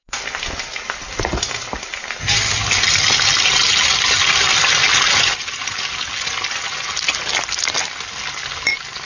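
Hot oil sizzling and crackling, as in deep-frying, with a dense hiss that swells louder from about two to five seconds in, then settles to a lighter crackle with scattered sharp pops.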